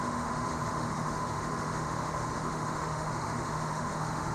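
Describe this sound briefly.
Caterpillar 3126 7.2L six-cylinder diesel engine of a 1999 Chevrolet C6500 dump truck idling steadily.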